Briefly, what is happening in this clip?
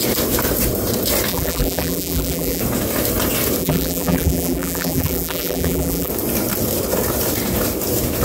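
Chihuahua puppies scrambling over crinkly puppy training pads in a plastic tub: faint rustling and crinkling with scattered small knocks, a few of them louder.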